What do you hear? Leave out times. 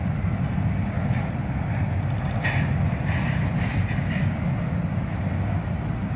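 Covered hopper cars of a freight train rolling steadily past, a continuous low rumble of steel wheels on the rails.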